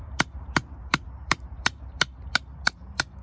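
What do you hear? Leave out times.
Wooden baton knocking down on a blade set in a stick of firewood, batoning it into kindling.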